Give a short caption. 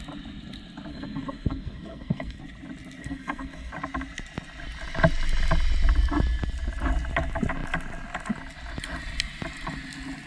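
Underwater ambience over a rocky seabed: a dense, irregular crackle of clicks over a steady low hum.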